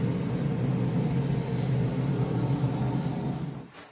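Steady machine hum with a low drone, from electrical equipment running close by. It cuts off abruptly near the end.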